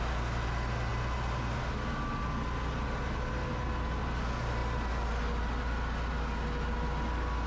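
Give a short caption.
Diesel engine of a UTB U650 tractor running steadily under load, heard inside the cab, while it pulls a Zmaj Zemun 223 corn picker through the rows. A steady high whine sits over the engine's low drone.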